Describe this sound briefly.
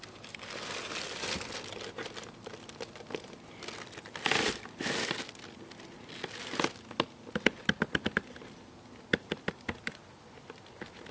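Plastic bag crinkling and rustling as a Parkside welding helmet is handled.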